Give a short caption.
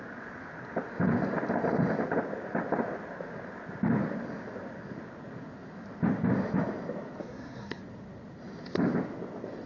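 Distant aerial firework shells bursting.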